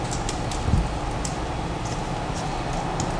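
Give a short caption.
Light clicks and taps of a hex driver and small metal drone parts being handled on a silicone workbench mat. A few sharper knocks stand out.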